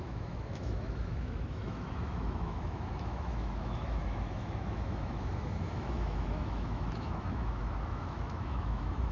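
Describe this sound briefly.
Steady street traffic noise.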